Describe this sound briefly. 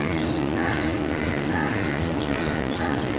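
Crows cawing off and on, with short bird calls scattered through, over a steady low hum and outdoor background noise.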